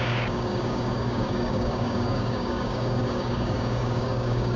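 Cessna 182's six-cylinder engine and propeller droning steadily in flight, heard inside the cabin. A hiss of radio static cuts off about half a second in.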